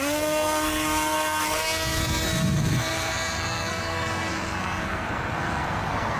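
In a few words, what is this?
RC plane motor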